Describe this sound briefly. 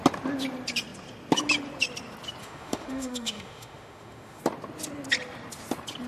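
Tennis rally on a hard court.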